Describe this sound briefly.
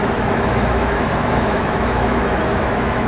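Ship's engine-room machinery running steadily: a loud, continuous mechanical drone with a low hum.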